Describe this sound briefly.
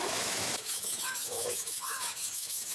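Knife scraping scales off goatfish.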